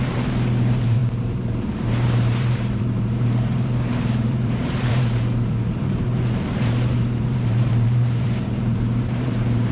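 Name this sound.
outboard motor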